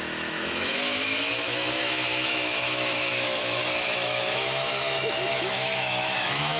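Engine of a gas-powered ice auger drilling a hole through lake ice. It runs at low speed, is throttled up about half a second in and holds high speed under load, then drops back near the end.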